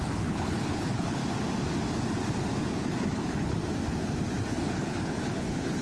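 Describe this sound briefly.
Large ocean surf breaking on a sand beach: a loud, steady rush of waves, with a deep rumble of wind on the microphone.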